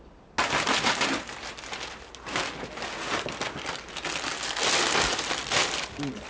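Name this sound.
plastic bag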